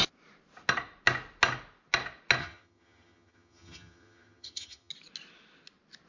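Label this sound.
transmission parts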